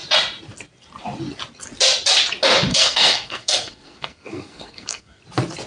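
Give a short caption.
Close-miked mouth sounds of a man chewing a mouthful of meat pizza.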